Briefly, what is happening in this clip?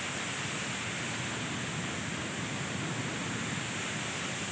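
Large waterfall close by, its falling water rushing as a loud, steady, unbroken noise.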